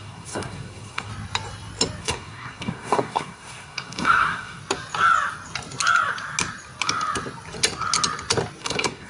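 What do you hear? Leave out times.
Sharp metal clicks and taps of a box spanner and flywheel holder working the flywheel nut of a scooter.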